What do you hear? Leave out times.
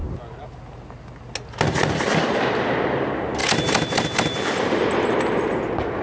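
Mk 19 40 mm belt-fed automatic grenade launcher firing several short bursts of a few rounds each, the rounds coming in quick succession.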